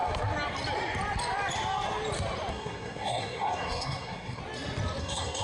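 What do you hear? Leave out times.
Basketball game in a large gym: a ball dribbling on the hardwood court and voices calling out, echoing in the hall.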